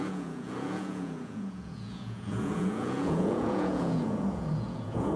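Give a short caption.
2011 Toyota Land Cruiser V8 with an aftermarket catback exhaust, downpipes and air intake, revved in repeated short throttle blips while stationary.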